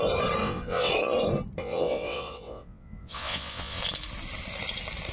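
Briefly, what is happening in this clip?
A metal spatula scraping and stirring in a metal wok of hot oil, in uneven strokes.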